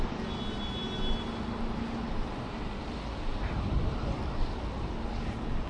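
City street traffic: a steady wash of road noise, with the low steady hum of a nearby vehicle's engine that fades about two and a half seconds in and returns near the end.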